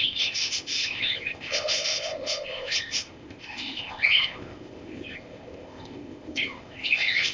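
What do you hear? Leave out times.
Fischer's lovebirds chattering in bursts of rapid, shrill calls, with short pauses between the bursts.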